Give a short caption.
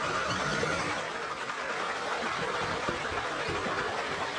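Steady rush of a small creek waterfall, with water splashing as scale RC crawler trucks drive up through it.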